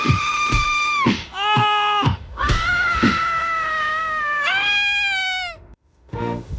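Beagle howling: a long held howl, a few short yelps, then a second long howl that ends in a falling call and stops about six seconds in.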